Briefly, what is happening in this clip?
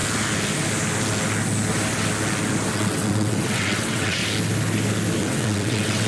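Marine One, a Sikorsky VH-3 Sea King helicopter, starting up: a turbine whine climbs in pitch as the engines spool up and the main rotor begins to turn.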